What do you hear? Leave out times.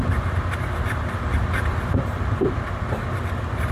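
Steady low hum in the room, with a few light knocks and clicks as the steel axle and its sprocket are handled while retaining compound is dabbed on.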